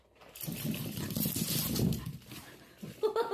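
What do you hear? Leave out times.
Small dogs' claws clicking and pattering on a wooden floor as they run.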